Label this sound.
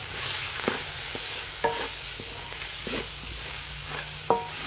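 frying food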